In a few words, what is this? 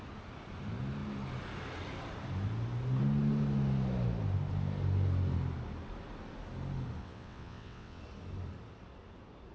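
car traffic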